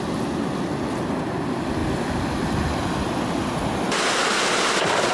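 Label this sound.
river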